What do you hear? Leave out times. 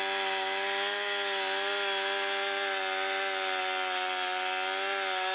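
Gasoline chainsaw cutting into the base of a maple trunk.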